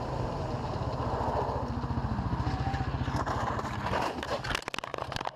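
A vehicle engine runs with a steady low, rhythmic thrum. Near the end comes a quick run of sharp knocks and clatter, and the engine keeps running through them.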